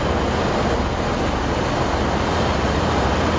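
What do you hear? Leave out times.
Class 91 electric locomotive at a platform, its electrics humming in several steady tones over a general rumble of train noise.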